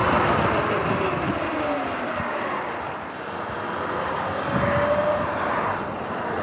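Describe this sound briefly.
Riding noise of a Sur-Ron X electric dirt bike at speed: wind rushing over the camera microphone, with a whine that rises and falls in pitch and cars passing on the road alongside.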